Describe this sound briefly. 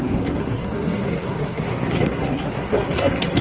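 Yamaha RX 100's two-stroke single-cylinder engine running as the motorcycle is ridden.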